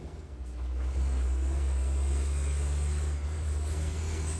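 Truck engine heard from inside the cab while driving. It is a heavy low drone that gets louder about a second in as the engine pulls, holds, and eases off shortly before the end, with a faint high whine over it.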